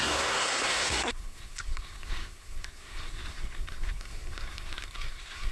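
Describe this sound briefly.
Stihl MS 180 two-stroke chainsaw running.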